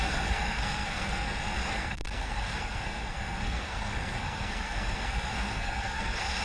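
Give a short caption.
Wind buffeting a motorcycle-mounted camera at road speed, with the bike's engine running steadily underneath.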